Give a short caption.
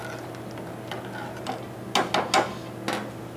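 Long metal spoon knocking and scraping against a metal saucepan while corn kernels in broth are stirred: a scattering of sharp clinks.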